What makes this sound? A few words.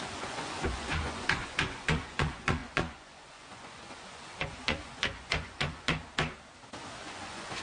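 hammer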